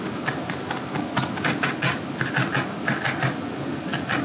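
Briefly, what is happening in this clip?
Felting needle stabbing repeatedly through white wool and a felt base into a foam pad.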